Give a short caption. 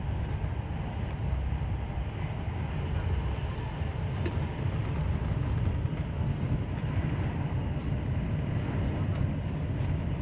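Steady low rumble and wheel-on-rail noise of an InterCity 125 (HST) running at speed, heard from inside a Mark 3 passenger coach, with a few faint clicks.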